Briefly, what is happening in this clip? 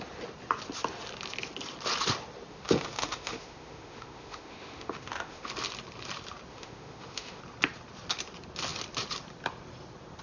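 Palette knife scraping acrylic paint across a canvas pad: scattered short scrapes and clicks.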